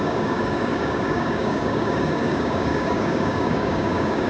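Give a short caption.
Homemade jet engine (butane-canister combustion chamber on a tailpipe, fed compressed air and butane) running with a steady rushing burn.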